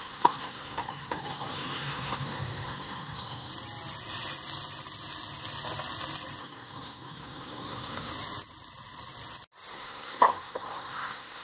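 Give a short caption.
Chopped onions and tomatoes sizzling in hot oil in a pan, with a spatula scraping and tapping against the pan as it stirs.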